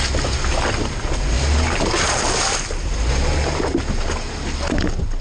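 Jeep Wrangler engine running low and steady as it crawls over a rocky trail, with a few sharp knocks from rocks under the tyres about three and a half and four and a half seconds in. Wind rushes on the microphone near the middle.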